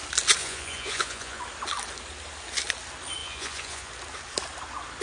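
Footsteps crunching on dry leaf litter and twigs along a rainforest path, irregular crackles with the loudest in the first half second. A few short, faint bird chirps come through.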